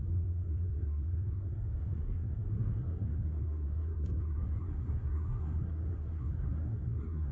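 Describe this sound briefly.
Audi car being driven at a steady pace: a steady low rumble of engine and road noise.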